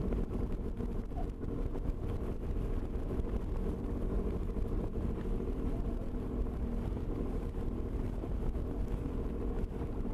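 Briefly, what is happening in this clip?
Steady hum of a boat's engine, with wind buffeting the microphone.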